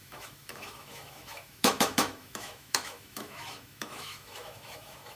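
A spoon stirring and scraping thick tomato purée as it simmers in a small pan, the spoon knocking against the pan several times, loudest in a quick run of three knocks about two seconds in. The purée is being cooked down into tomato sauce.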